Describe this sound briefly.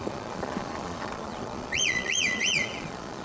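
A shepherd's whistle commands to working border collies: a string of short, sharp whistles, some rising and some falling.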